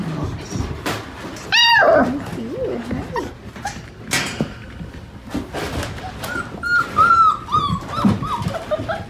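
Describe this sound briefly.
Five-week-old Portuguese Water Dog puppies yelping and whining as they play.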